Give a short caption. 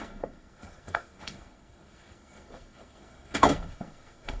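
A series of knocks and thumps from things being handled.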